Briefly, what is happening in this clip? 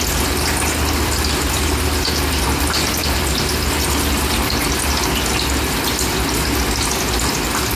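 Steady light rain falling on a grass lawn, with many small scattered drip ticks.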